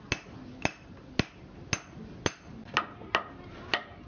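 Hand hammer striking a steel post anvil at an even pace, about two blows a second, each with a short metallic ring. About three seconds in, the blows change to an uneven run of taps with a different ring, as a hammer works on a wooden handle over a wooden beam.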